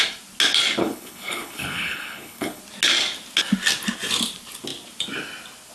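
Knife and fork clicking and scraping against a plate as a steak is cut into pieces, with sharp clinks about half a second in and about two and a half seconds in. An Airedale terrier makes small noises close by.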